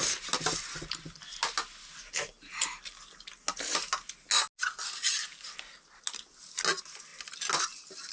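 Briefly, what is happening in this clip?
People chewing a meal of rice, lentils and pickle close to the microphone, with many short, irregular clicks.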